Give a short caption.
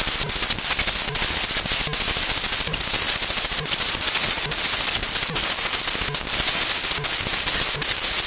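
Binary data from the APT package cache file srcpkgcache.bin played back as raw 32-bit float audio: a loud, harsh hiss thick with rapid crackling clicks, unbroken and without pitch or rhythm.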